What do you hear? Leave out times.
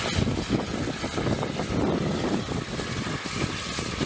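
Narrow-gauge 4-6-0 steam locomotive No. 12 working under steam, its exhaust beating in quick, uneven chuffs over a dense hiss of escaping steam.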